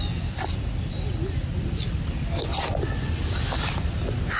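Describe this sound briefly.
Macaque eating a mango: a few soft, short smacks and clicks.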